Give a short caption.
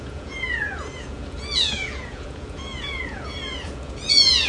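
Very young kittens mewing, one thin high cry after another, each sliding down in pitch, some overlapping.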